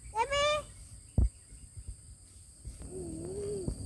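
Steady high insect chirring, with a short rising call about half a second in and a sharp loud thump about one and a half seconds in; a faint low wavering hum follows near the end.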